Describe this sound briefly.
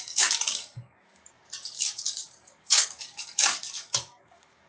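Trading cards and their packaging being handled.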